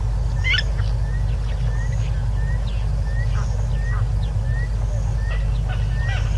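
Waterhole wildlife sounds: a short rising chirp repeated about twice a second, scattered brief high calls, and one louder, short upward-sweeping call about half a second in, over a steady low hum.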